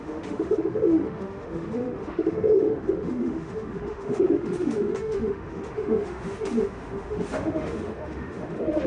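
Pigeons cooing steadily in low, rolling, overlapping calls, with a few faint clicks. This is courtship cooing as a pouter cock circles a hen with his crop puffed out.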